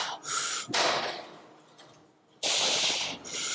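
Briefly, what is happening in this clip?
A weightlifter's forceful, hissing breaths, pushed out in quick bunches during a heavy Smith-machine shoulder-press working set.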